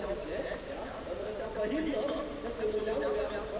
Marktplatz, Halle (Saale), Deutschland - echos of a Monday demonstration
Sound of a right wing party gathering (Montagsdemo) on Marktplatz, Halle. Only a few people are there, and what they say is hardly to understand because of the great echos between the church and surrounding houses. Trams also disturb their speeches periodically. It's cold and it rains
(Sony PCM D50, Primo EM172)
Halle (Saale), Germany, 24 October 2016, 19:45